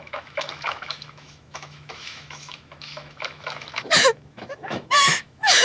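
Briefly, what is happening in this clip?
A utensil beating in a stainless steel mixing bowl, a quick run of light clinks and scrapes.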